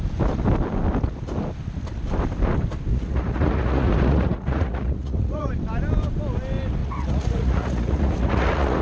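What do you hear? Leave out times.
Wind buffeting a raft-mounted camera's microphone in uneven gusts, over the steady rush of fast river water around an inflatable raft.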